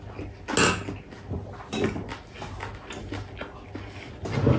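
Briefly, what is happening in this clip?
Close-up eating sounds of a man eating with his hands: chewing and mouth noises.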